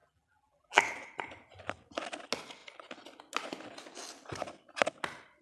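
Irregular clicks and knocks of hard plastic as a desk fan is reassembled: the blade pushed onto the motor shaft and the plastic guard handled, the loudest knock about half a second in.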